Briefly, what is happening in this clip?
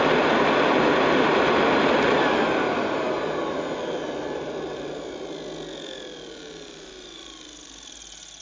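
Motor of a 1973 Hoover Senior upright vacuum cleaner, hood off and no agitator fitted, switched on.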